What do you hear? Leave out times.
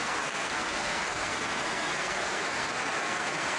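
Sea surf breaking and washing over a rocky shore.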